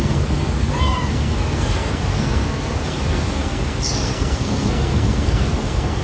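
A single short animal call that rises and falls in pitch, about a second in, over a steady low rumble.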